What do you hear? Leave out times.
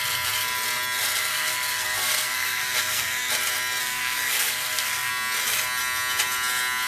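Remington Wetech PF7580 foil shaver running with its stubble guard fitted, a steady electric buzz crossed by frequent short scratchy rasps as the head is moved over the stubble on the jaw and neck.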